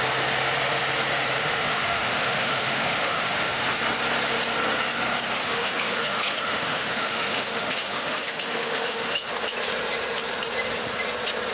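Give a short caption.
Tractor engine running steadily under load as it pulls a seven-shank chisel plough through the soil.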